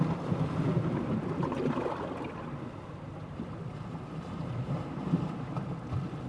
Samphire Hoe, Kent, UK - Sea bubbles
This recording was taken when the tide was out, so the light patch you can see in the image was a big pile of chalky white rock, built up (I think) to break the waves and slow down the erosion of the cliffs. For this recording the mics were placed within the pile of rocks, near the surface of the water. Because of the weird spaces in between the rocks it gives the sound a strange 'trapped' quality, mutes the sound of the sea and waves, and the loudest sounds are the bubbles and gurgles as the sea tries to find a way between the rocks.
It was a bright day on land but foggy over the sea, so you can hear a fog horn sounding at intervals of just over a minute.
(zoom H4n internal mics)